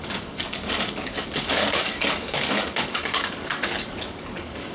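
Plastic snack pouch crinkling as it is handled, in quick irregular crackles that die down about three and a half seconds in.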